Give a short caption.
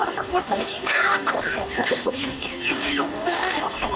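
A flock of domestic chickens, roosters and hens, clucking and chirping as they feed, many short calls overlapping.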